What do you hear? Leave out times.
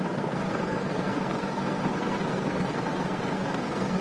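Automatic car wash heard from inside the car: water jets spraying and drumming on the glass and body, and spinning brushes scrubbing across the windscreen, over the hum of the wash machinery.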